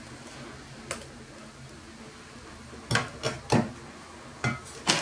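Metal cake pan knocked several times against a wooden countertop to settle the batter into the pan. A faint click comes about a second in, then a quick run of sharp knocks over the last two seconds or so.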